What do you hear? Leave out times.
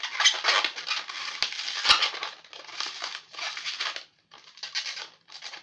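Latex modelling balloon squeaking and rubbing as it is twisted by hand, in stretches with short pauses.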